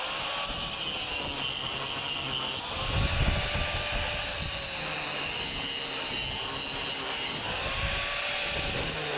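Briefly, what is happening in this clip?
A power cutting tool running through the welds of a row of laminated transformer cores one after another. The motor drones steadily.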